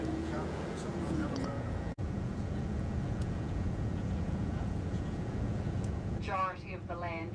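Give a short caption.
Tour bus driving, heard from inside the cabin: a steady road and engine rumble, with the engine note rising and falling as it changes speed.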